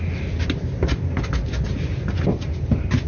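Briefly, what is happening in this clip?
Footsteps and shuffling on a wooden attic floor.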